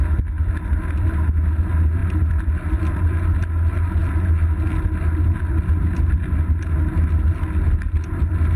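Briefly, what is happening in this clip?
Steady wind rush and deep road rumble from a bicycle riding along a paved road, heard through a camera mounted on the bike's seat post: wind on the microphone and tyre and frame vibration.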